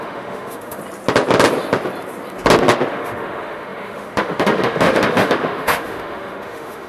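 Fireworks salute: aerial shells bursting in a series of sharp bangs about a second and a half apart, one followed by a run of quick crackles, over a steady background noise.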